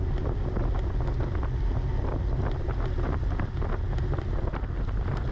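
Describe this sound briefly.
Heavy wind noise buffeting the microphone: a loud, steady low rumble with many small clicks and rattles mixed in.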